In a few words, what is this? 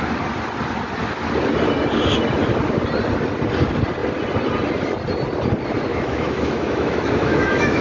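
car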